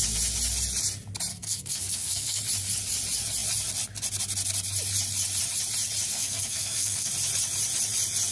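Hand sanding inside the hollow of a mulberry wood scoop with a small piece of sandpaper: a steady rasping rub of abrasive paper on wood, with a few brief pauses about a second in and again at about four seconds.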